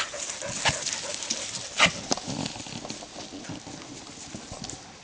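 Rustling, crunching footsteps through dry grass and forest litter, with a few sharper knocks among them, growing fainter toward the end.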